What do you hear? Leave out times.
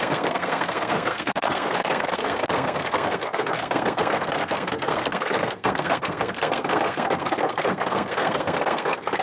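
Hail and heavy rain pelting down: a dense, steady crackle of many small impacts striking the ground and roofs.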